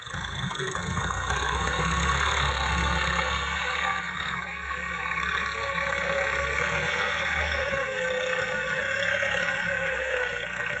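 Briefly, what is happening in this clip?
Tractor diesel engine running steadily with a low rumble.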